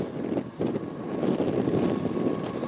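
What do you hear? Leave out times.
Double-stack intermodal freight train rolling past at speed: steady rumble and clatter of steel wheels on rail from the articulated container well cars.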